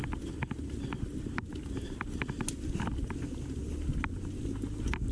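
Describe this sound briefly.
Wind rumbling on the microphone of a mountain bike being ridden over a rough, stony trail, with many sharp clicks and rattles from the bike and its tyres throughout.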